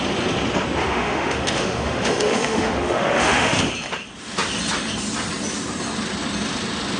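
Shrink-wrap bundling machine running: a steady mechanical rumble from its conveyors and drives, with a few sharp clicks and clacks. The sound dips briefly about four seconds in.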